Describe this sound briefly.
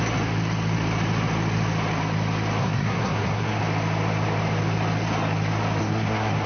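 1958 Cockshutt 540 tractor's four-cylinder flathead engine running at a steady speed, with an even low drone that does not change.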